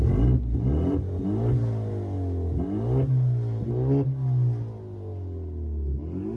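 Kia Stinger's turbocharged four-cylinder engine with an aftermarket mid-pipe exhaust, revved in about six quick blips, the pitch climbing and falling back to idle each time.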